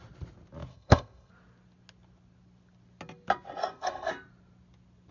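A metal presentation tin being opened by hand: a sharp click about half a second in as the lid comes free, then a stretch of scraping and rubbing as the lid slides off the packaging inside.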